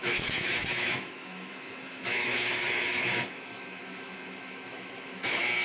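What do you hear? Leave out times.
Arc welder tack-welding a steel tube frame.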